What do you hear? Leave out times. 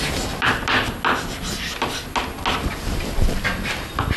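Chalk writing on a chalkboard: irregular sharp taps as the chalk strikes the board, with short scratchy strokes between them.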